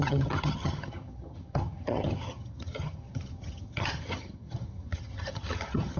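Small cardboard trading-card box being handled and opened on a tabletop: irregular knocks and taps with cardboard rustling between them, loudest about two seconds in and again just after six seconds.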